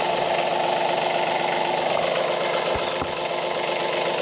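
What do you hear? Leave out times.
Compact tractor's diesel engine running steadily while its loader holds a boom pole.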